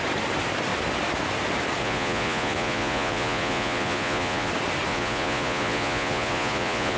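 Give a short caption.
Heavy rain falling steadily on a thatched roof, an even hiss that does not let up.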